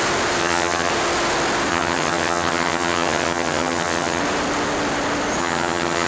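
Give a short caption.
Onboard sound of an E-flite Timber RC plane in flight, heard from an action camera on its belly: loud rushing wind over the camera with the steady whine of its brushless electric motor and propeller.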